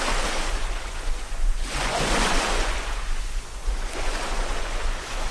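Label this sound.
sea waves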